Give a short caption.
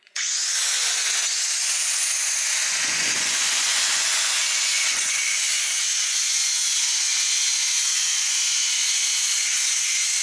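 Angle grinder cutting through double-wall stovepipe.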